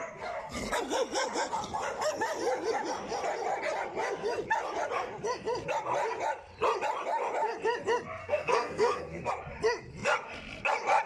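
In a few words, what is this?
dog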